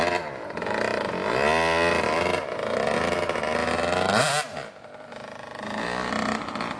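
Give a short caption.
85cc single-cylinder two-stroke engine of a Suzuki RM85 dirt bike, revved hard several times, its pitch sweeping up and down.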